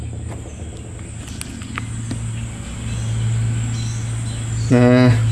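Steady low hum, a little louder from about halfway, with a few faint clicks; a man's voice speaks briefly near the end.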